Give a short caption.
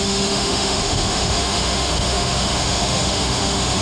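Blade 300X electric RC helicopter.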